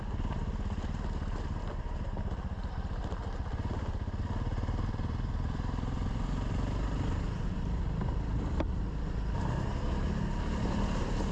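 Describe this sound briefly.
Honda CRF motorcycle engine running steadily under way.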